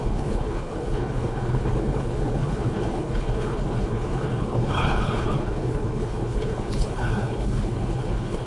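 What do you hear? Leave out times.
Steady road and tyre noise inside the cabin of a moving Tesla, an electric car, heard as a low, even rumble with no engine note.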